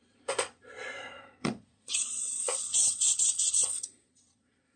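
Gravity-feed airbrush blowing compressed air onto paper to clear water out of it before painting: a few short blasts, then a longer hiss broken into quick spurts, and another hiss starting near the end.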